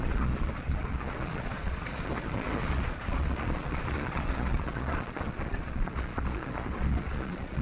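Mountain bike descending a rough trail at speed: tyres crunching over stones and gravel, with frequent clicks and knocks from the bike rattling, over a heavy low rumble of wind on the microphone.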